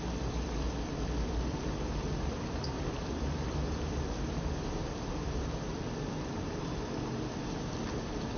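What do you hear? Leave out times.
Battered jackfruit pieces deep-frying in an aluminium wok, the oil sizzling steadily over a low rumble.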